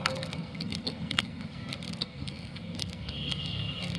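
Raw Daawat rice grains being chewed close to the microphone: an irregular run of sharp, dry crunches and cracks, several a second.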